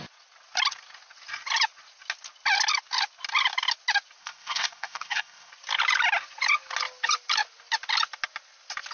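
Wet wood glue squelching as it is squeezed from a plastic bottle and smeared by hand along a wooden laminate strip: a run of short, irregular squishy squeaks.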